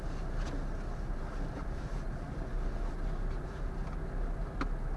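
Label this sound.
car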